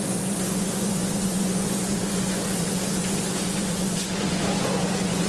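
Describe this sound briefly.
Plural-component spray gun, fed by a Graco E-XP2 proportioner, spraying a two-part coating in a steady hiss over a steady low hum.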